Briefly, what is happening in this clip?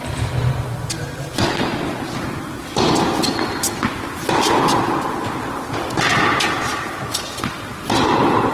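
Tennis rally on an indoor court.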